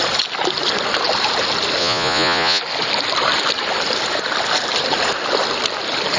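Water splashing and trickling around a whitewater kayak as it is paddled, with drips and swishes from the paddle and hull.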